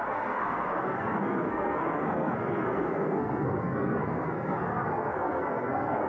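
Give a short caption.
Jet engine noise from a delta-winged fighter jet manoeuvring in a flying display.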